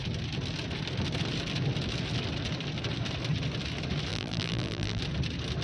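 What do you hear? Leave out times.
Steady road noise heard from inside a moving car in the rain: a low engine and tyre rumble with the hiss of rain and wet tarmac.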